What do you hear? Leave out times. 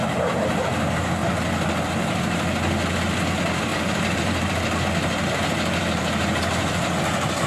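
Kubota combine harvester running steadily while reaping corn: its diesel engine and threshing machinery make an even, unbroken drone with a strong low hum.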